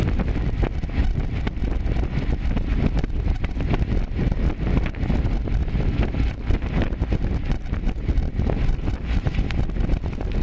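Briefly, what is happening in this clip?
Wind buffeting the microphone on the deck of a sailing yacht at sea: a loud, continuous low rumble with a rapid, gusty flutter.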